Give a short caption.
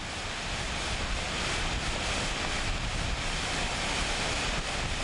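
Swollen, muddy river in flood rushing and churning, a loud steady rush of water.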